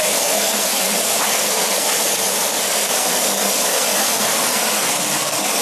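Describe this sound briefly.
Splash-pad water showers and spray fountains running steadily, a continuous hiss of falling water on the pad. Children's voices and shouts come through faintly over it.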